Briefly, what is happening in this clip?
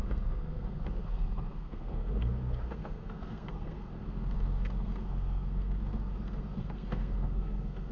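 Car driving slowly on a gravel road, heard from inside the cabin.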